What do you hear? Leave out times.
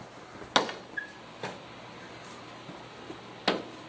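A wooden staff knocking on a hard floor.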